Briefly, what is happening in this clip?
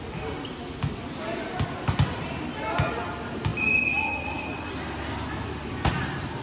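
Volleyball being struck in an indoor gym: sharp slaps of serves and passes, with shouting voices of players and spectators. Four short whistle blasts, the referee's signal to serve.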